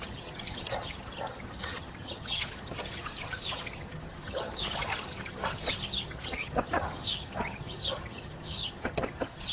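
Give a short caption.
Ducks splashing and dabbling in a shallow trough of water: a steady run of small splashes, drips and trickling, with short duck calls mixed in.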